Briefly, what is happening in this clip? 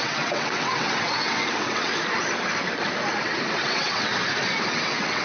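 1/8-scale electric off-road RC buggies racing on a dirt track: a steady hiss of motors and tyres on loose dirt, with faint brief high motor whines now and then.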